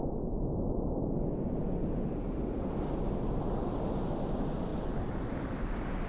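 A loud, deep rumbling noise like wind or surf that swells and fades every second or two. It is muffled at first and turns brighter about a second in.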